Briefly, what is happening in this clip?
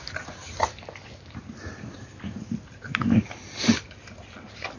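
Boxer dog eating from a steel bowl.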